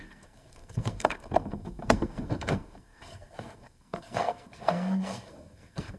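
Scattered light clicks and scrapes of a 2012 Ford F-250's plastic driver's door panel and its wiring being handled, as the wires are pulled through before the panel is pressed into place. The clicks are thickest in the first half.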